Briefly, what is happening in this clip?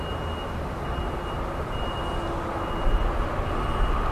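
Ballast regulator working the track.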